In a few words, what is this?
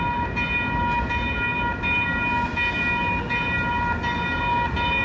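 light rail train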